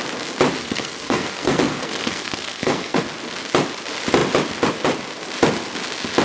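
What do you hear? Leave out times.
Aerial fireworks display.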